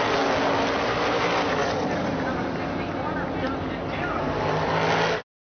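Several supermodified race cars' V8 engines running at speed on the track, a dense steady din with engine notes rising and falling as cars pass. The sound cuts off suddenly near the end.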